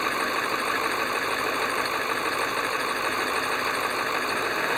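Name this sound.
diesel engine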